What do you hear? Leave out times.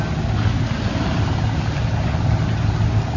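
Steady low outdoor rumble.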